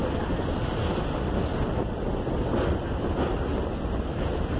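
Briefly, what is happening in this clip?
Wind rushing steadily over the microphone held out of a moving passenger train, with the train's running rumble underneath.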